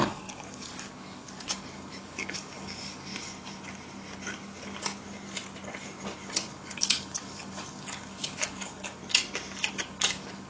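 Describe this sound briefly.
Close-miked chewing of pizza crust: a bite.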